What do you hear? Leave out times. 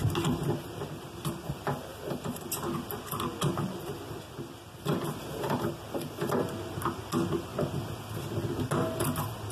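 Scattered light clicks, taps and rubbing from hands fitting a coarse sanding sleeve onto an inflatable drum sander held in a drill press chuck, with the drill press not running.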